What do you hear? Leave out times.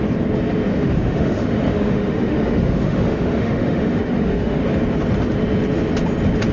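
Cabin noise inside an Airbus A350-900 taxiing: a steady low rumble with a constant hum tone running through it.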